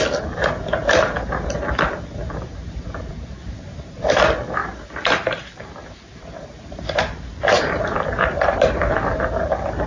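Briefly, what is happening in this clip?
Plastic balls rolling around the circular tracks of a tower-of-tracks cat toy as kittens bat at them.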